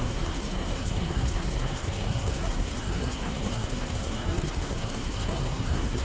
Pasamos un fin de semana super bonito de retiro. De noche, con mi hermana como asistenta de sonido... nos sentamos en un buda de piedra a oscuras a grabar los sonidos nocturnos de la finca rodeada de pinares y bosque... grillitos en un lugar mágico lleno de buena energía.
Ávila, Castilla y León, España, 11 July 2021